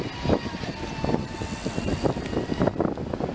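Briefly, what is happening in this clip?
Street traffic with buses passing.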